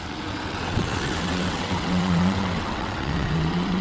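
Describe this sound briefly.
A motor vehicle's engine running.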